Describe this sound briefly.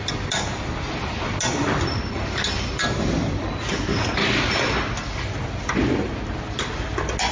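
Irregular sharp clicks and light knocks from a glass laser tube and its tube holders being handled and seated in the machine.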